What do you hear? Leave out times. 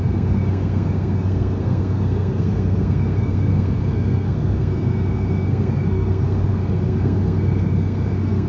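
Steady, low-pitched cabin noise of an Embraer E190 jetliner in flight, from its turbofan engines and the airflow.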